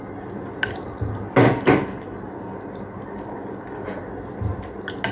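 A person eating instant noodle soup from a ceramic bowl: wet slurping and mouth sounds, light clicks of a spoon against the bowl, and two louder sounds in quick succession about a second in.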